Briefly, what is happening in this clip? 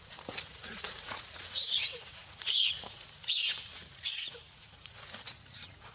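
Young long-tailed macaque screaming.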